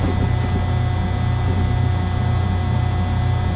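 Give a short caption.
Steady low electrical hum, with a few faint steady higher tones above it.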